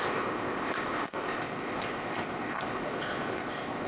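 Steady outdoor background noise with a few light clicks and taps, about four of them, the sharpest between two and three seconds in. The sound breaks off briefly about a second in.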